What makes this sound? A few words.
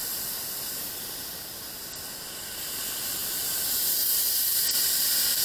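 wet road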